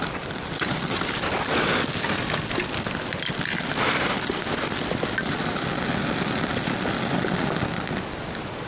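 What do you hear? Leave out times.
Campfire being lit.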